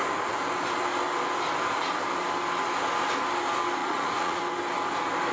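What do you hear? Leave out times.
Seibu New 101 series electric train running at speed, heard in the cab of its motor car: the traction motors give a loud, steady whine over the noise of the wheels on the rails.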